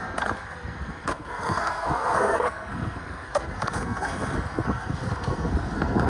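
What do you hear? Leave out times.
Skateboard wheels rolling and carving on a concrete skatepark bowl, swelling and fading with the turns.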